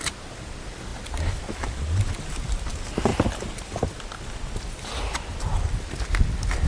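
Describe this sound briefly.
Footsteps of trail runners climbing over rock boulders: irregular knocks and clicks of shoes striking stone over a steady low rumble.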